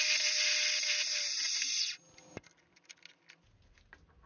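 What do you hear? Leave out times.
Drill press boring a hole into a metal round bar, a loud steady cutting hiss with a steady whine in some stretches, in several runs broken by short gaps.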